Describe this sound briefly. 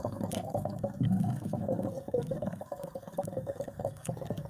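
Water bubbling and churning in a fish tank, heard muffled through a phone's microphone held underwater. The burbling is continuous.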